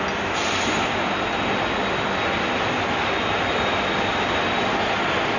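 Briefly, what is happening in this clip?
Factory-floor machinery running as a steady din.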